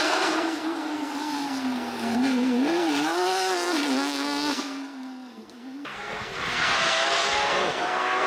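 Porsche 911 GT3 (997) rally car's flat-six engine at high revs as it comes past on a tarmac stage. The engine note dips and rises several times with quick throttle lifts around three seconds in, then drops away and fades. About six seconds in, a second rally Porsche further off accelerates with rising engine pitch.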